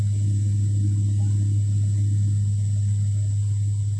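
Cabin noise of a SpiceJet Bombardier Q400 turboprop in flight, heard from a window seat beside the engine: a steady, loud, deep propeller drone with a thin high whine above it.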